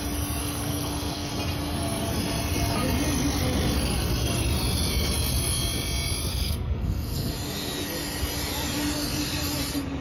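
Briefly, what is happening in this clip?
Steady mechanical workshop noise from an electric forge blower and machinery, with a constant low hum and a rasping, whooshing air sound.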